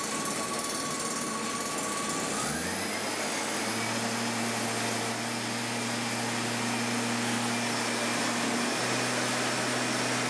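Leaf blower running steadily, blowing down through a hovercraft's plywood base to inflate its skirt for a first hover test. About two and a half seconds in, its pitch rises as it speeds up, and a deeper steady drone joins it.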